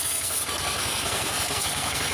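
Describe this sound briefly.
Engine-driven band sawmill running steadily while ripping a log lengthwise: a constant engine drone under a high-pitched hiss from the blade in the wood that swells and drops back several times.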